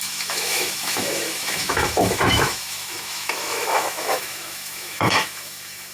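Creamy spaghetti with scampi being tipped out of a non-stick frying pan onto a ceramic plate: soft sliding and scraping of pasta against the pan, a louder run of scrapes about two seconds in, and one sharp knock of the pan against the plate a little past five seconds in.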